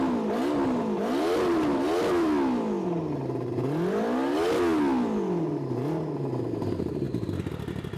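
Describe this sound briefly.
Snowmobile engine on a bare, stripped-down chassis being revved again and again.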